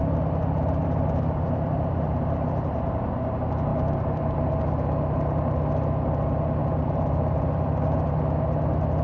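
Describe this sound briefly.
Harley-Davidson Sport Glide's Milwaukee-Eight 107 V-twin running steadily while riding along at a constant pace.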